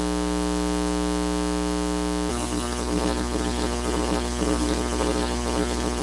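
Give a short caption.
Steady electrical mains hum with a buzzy row of overtones, unchanging throughout and with no other sound over it.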